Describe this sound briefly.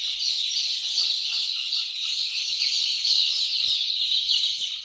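A large flock of week-old Rhode Island Red chicks peeping continuously: a dense, high-pitched chorus of many overlapping cheeps.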